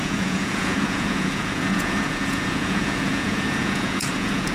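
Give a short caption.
Steady low machinery hum with a few small clicks of plastic hoses and fittings being handled.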